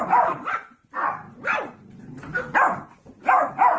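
Small black-and-tan puppy barking in short, sharp yaps, about eight in quick succession.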